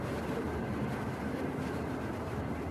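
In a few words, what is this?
bus traffic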